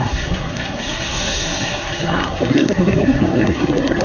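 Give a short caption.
Scuba diver's regulator breathing underwater.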